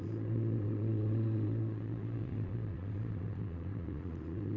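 Suzuki Bandit 650 S inline-four engine running at a steady low speed while filtering through slow traffic, heard from the rider's seat. The engine note dips slightly in the middle and picks up again near the end.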